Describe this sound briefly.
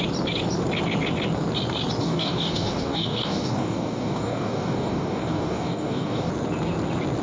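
A small songbird singing in two bouts of rapid high chirping phrases, over a steady background hiss.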